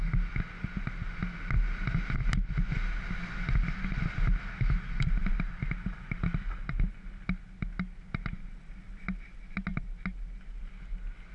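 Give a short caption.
Mountain bike riding down a dirt and gravel trail, heard from an action camera on the bike or rider: a constant low rumble of wind on the microphone, with dense rattles and knocks as the bike and camera jolt over the rough ground.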